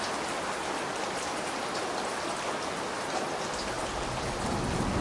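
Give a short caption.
Steady rain falling.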